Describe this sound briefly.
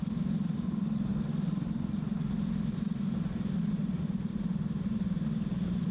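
Kart engine at race speed, heard from on board.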